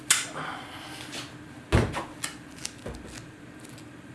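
Handling noise from hands wrapping duct tape around a small plastic cable tie: short clicks and rustles, with a dull thump about two seconds in and a smaller one about a second later.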